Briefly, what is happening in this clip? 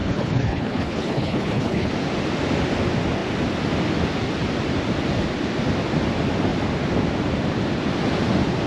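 Steady noise of wind and breaking surf on a sandy beach, with wind rushing over the microphone, swelling a little now and then.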